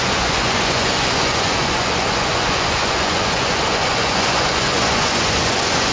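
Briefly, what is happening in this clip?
Heavy ocean surf from a tropical-storm swell.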